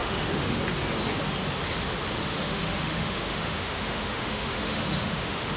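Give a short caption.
Steady outdoor background hiss.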